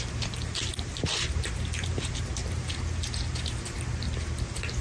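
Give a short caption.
A cat chewing wet canned sardine cat food from a paper plate.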